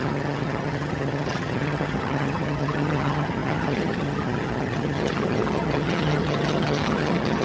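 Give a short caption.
Water sloshing and scattered paddle splashes and knocks around an inflatable boat being paddled, over a steady low drone.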